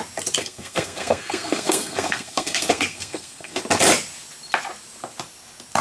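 Handling noise at a wooden workbench: a string of small, irregular clicks and taps as pliers and small parts are picked up and set down, loudest about three and a half seconds in.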